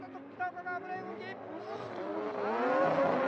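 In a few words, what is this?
race car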